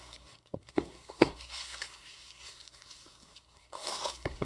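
Clear plastic album sleeve crinkling and crumpling in the hands near the end. Before that come a couple of sharp knocks as a boxed album is handled on the wooden table.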